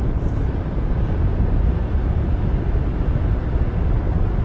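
Motorcycle riding at speed: steady wind rush on the helmet microphone, with engine and road noise underneath.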